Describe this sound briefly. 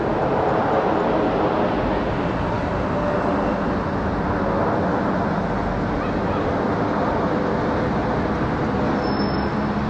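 Steady, even engine rumble of a Boeing 787-9 airliner passing overhead, mixed with road traffic.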